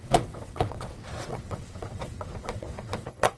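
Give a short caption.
Phillips screws being driven by hand with a screwdriver to fasten a dishwasher's dispenser assembly into the door.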